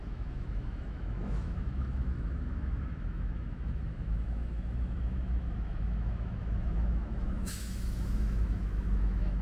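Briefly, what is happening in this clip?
City street traffic: buses and cars running past.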